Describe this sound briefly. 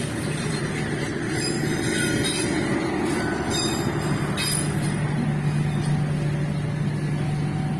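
Passenger train's last cars rolling over a level crossing.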